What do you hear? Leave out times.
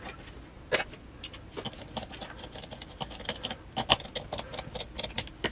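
Irregular small clicks and knocks of hands fitting a 1/10 RC crawler wheel onto its axle hub with a metal wheel pin and M4 nut, and a nut driver turning the nut.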